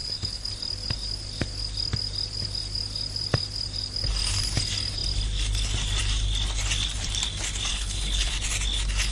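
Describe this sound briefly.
Crickets chirping steadily.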